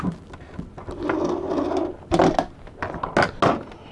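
Fingers working a programming-cable plug into the side jack of an Anytone D578UV mobile radio: a few sharp plastic clicks and knocks, the loudest in the second half, with a stretch of scraping and rubbing about a second in.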